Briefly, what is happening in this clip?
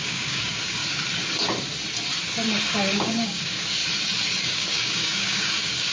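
Squid sizzling in hot oil in a wok while a slotted metal spatula stirs and scrapes it, with a few sharp clicks of the spatula against the pan.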